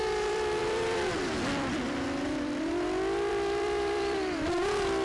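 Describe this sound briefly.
Quadcopter's Sunnysky 2204 2300 kV brushless motors spinning Gemfan 6-inch props, a loud buzzing whine heard through the camera mounted on the frame. Its pitch drops and snaps back up several times as the throttle is chopped and punched through acro flips and rolls.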